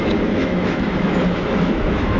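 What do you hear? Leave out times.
A freight train hauled by an electric locomotive rolls past close by. Its empty flat wagons clatter steadily, with rapid wheel clicks over rail joints and points.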